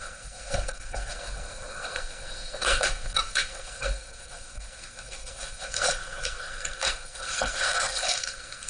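Cardboard trading-card blaster box handled and torn open: a sharp snap about three seconds in as the flap is ripped, followed by scattered clicks of cardboard and a rustle as the foil card packs slide out near the end.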